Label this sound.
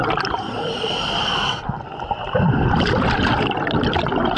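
scuba regulator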